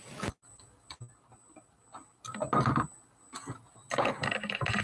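Handling noise on a workbench: a sharp click about half a second in, then irregular clusters of clattering knocks and taps, and another sharp click near the end.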